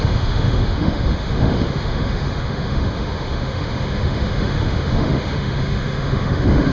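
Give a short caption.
Wind and surf on the microphone.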